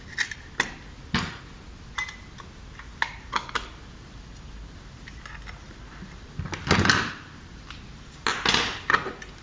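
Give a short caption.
Aluminium snap frame profiles and corner pieces being handled and fitted together by hand: irregular light metal clicks and knocks.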